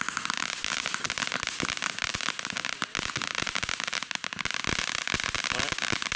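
A consumer ground fountain firework burning, spraying sparks with a hiss and dense, rapid crackling throughout.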